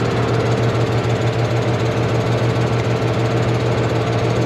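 Diesel tractor engine idling steadily, an even low pulsing hum with a steady mid-pitched tone over it.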